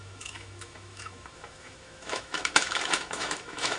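Plastic snack bag of kettle corn crinkling and crackling in irregular clicks as it is handled, starting about halfway in.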